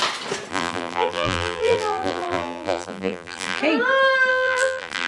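Indistinct voices of a young child and an adult, with a long drawn-out vocal sound a little after the middle and a sharp knock about one and a half seconds in.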